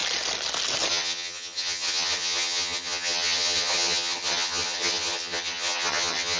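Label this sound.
packaging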